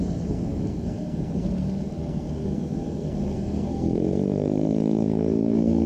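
Motorcycle ride: engine running under steady road and wind noise. About three and a half seconds in, a louder engine drone with a steady pitch comes in.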